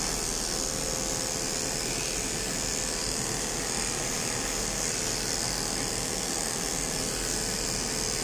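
Corded electric grooming clippers running steadily while trimming a shih tzu puppy's fur.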